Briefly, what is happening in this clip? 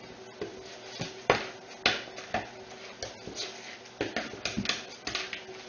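A spoodle eating dry kibble off a hard floor: irregular clicks, taps and crunches as it picks up pieces and shifts about, some louder than others, over a steady low hum.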